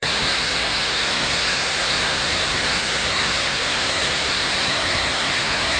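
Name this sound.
waterfall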